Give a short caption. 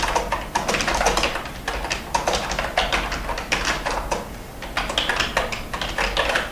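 Typing on a computer keyboard.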